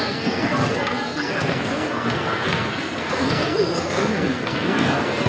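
Indoor field hockey play in a large echoing hall: several voices overlapping without letup, with scattered sharp knocks of sticks and ball on the hard floor.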